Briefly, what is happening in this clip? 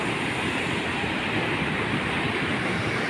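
A river in flood: a torrent of muddy water rushing steadily under a bridge, a constant rush of water without let-up.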